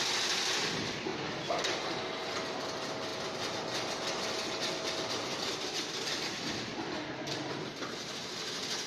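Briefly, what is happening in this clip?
Single-wire chain link fence weaving machine running through its work cycle.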